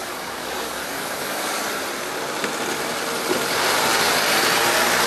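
A van drives across the level crossing toward the listener. Its engine and tyre noise grow louder over the last couple of seconds as it comes close.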